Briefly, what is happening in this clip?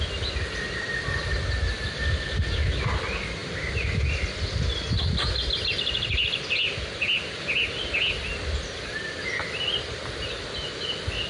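Songbirds singing in woodland: many short chirps and several rapid high trills, overlapping. There are intermittent low rumbles underneath.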